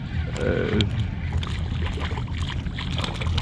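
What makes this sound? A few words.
fish splash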